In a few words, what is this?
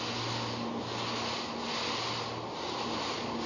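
window wiping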